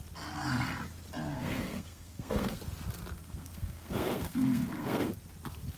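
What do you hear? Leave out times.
A humped bull gives a series of low grunting calls while it kneels and digs its horns into the soil.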